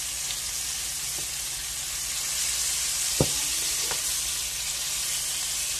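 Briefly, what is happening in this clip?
Floured lamb chops sizzling steadily in hot oil in a nonstick skillet as they brown over medium heat, with a few sharp clicks of a metal meat fork against the pan as the chops are turned.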